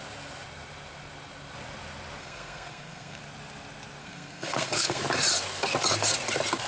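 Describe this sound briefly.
Chopped vegetables frying in hot oil in a pot on a gas stove.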